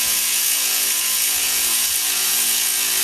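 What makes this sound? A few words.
power tool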